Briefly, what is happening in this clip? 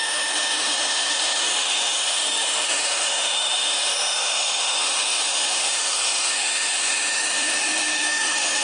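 CNC router spindle spinning up.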